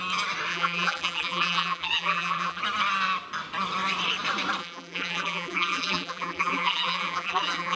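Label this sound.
goose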